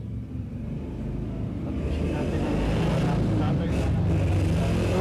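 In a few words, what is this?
vehicle engine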